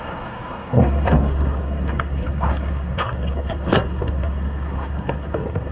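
Rear doors of an SUV opened, then scattered knocks, clicks and clunks as people rummage in the back seat. There is a sharp clunk about half a second in and a louder knock about three and a half seconds in.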